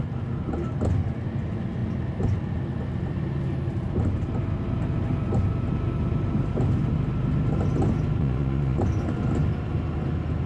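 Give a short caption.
On board a 2010 NABI 40-SFW transit bus under way, its Cummins ISL9 diesel engine running with a steady low drone.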